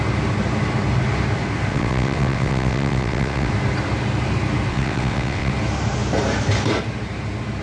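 Steady low rumble of a gas stove burner under a pot of water at the boil, with fish pieces just dropped in. About six and a half seconds in come two sharp knocks close together, the loudest sounds here.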